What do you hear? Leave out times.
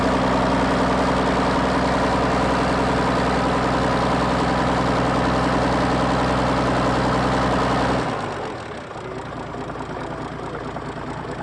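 International 826 tractor's six-cylinder engine running steadily at idle.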